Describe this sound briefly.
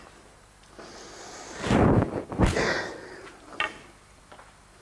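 Footsteps and the knocks of a wooden walking staff on a concrete floor.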